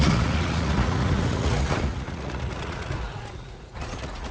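Film battle sound mix: explosions and gunfire over the rumble of advancing tanks. It is loudest in the first two seconds and fades, then a steadier, lower rumble starts abruptly about four seconds in.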